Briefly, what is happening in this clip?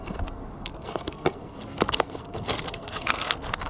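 Cardboard box being handled and opened by hand: a run of small clicks, taps and crackles as the lid and inner flaps are lifted.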